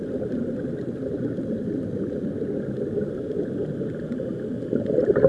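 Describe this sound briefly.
Muffled, steady underwater rumble and bubbling as air vents from sea-walk diving helmets, heard through an action camera's waterproof housing.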